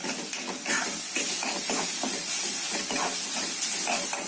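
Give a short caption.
Steel spatula stirring and scraping through a tomato-onion masala in a black coated kadhai, with many quick scrapes and taps against the pan over a steady frying sizzle. The masala is being cooked down on low gas until the tomatoes mash completely.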